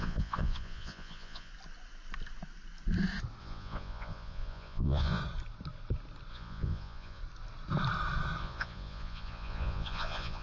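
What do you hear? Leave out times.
Seawater sloshing and gurgling around rocks in a rock pool, with scattered knocks and clicks of handling throughout.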